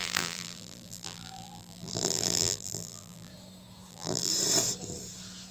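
Sleeping Labrador puppy snoring, three snores about two seconds apart.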